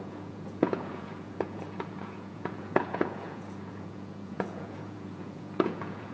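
Distant fireworks display: about a dozen sharp, irregular bangs of bursting shells, some coming in quick pairs, over a steady low hum.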